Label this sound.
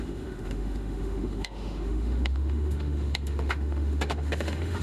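chopsticks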